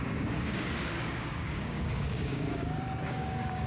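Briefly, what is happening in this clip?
Motorcycle engines running loud and steady in a large indoor hall.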